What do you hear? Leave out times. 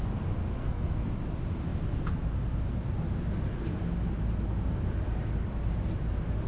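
Steady low rumble of outdoor background noise.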